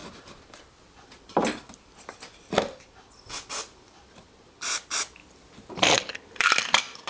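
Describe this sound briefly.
Irregular clicks, clinks and knocks of 3D-printed plastic parts and metal pieces being handled, fitted together and set down on a workbench while a hand generator is assembled.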